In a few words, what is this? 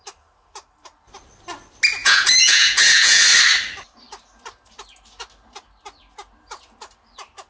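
francolin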